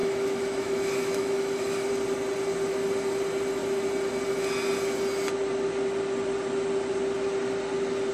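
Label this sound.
welding arc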